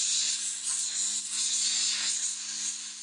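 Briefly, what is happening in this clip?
Heat gun blowing hot air.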